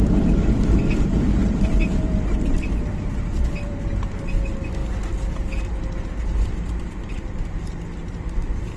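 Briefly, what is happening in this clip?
Jet airliner's cabin noise during the landing rollout: a loud, steady roar of engines and rolling wheels.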